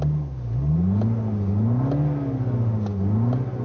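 2018 Mini Cooper Clubman John Cooper Works' turbocharged 2.0-litre four-cylinder revved while parked in Sport mode, heard from the driver's seat. The pitch rises and falls in a few slow blips, the biggest peaking about halfway through, with a deep, aggressive exhaust note.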